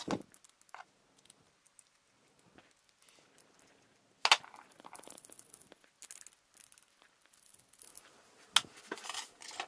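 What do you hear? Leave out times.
Irregular sharp clicks, taps and light rustling as hands handle small parts: a brass tube and small 3D-printed plastic pieces on a tabletop.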